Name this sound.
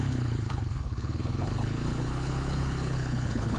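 ATV engine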